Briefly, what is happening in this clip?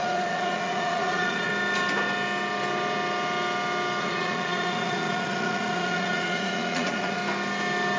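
Mattison surface grinder running under power: a steady hum and whine of many held tones from its electric motors and hydraulic power unit.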